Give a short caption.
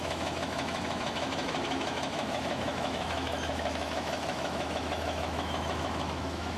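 Heavy diesel demolition excavators running at a busy demolition site. Their low engine drone sits under constant clattering and knocking of broken concrete.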